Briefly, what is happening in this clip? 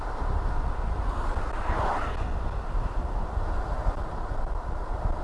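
Car driving on city streets.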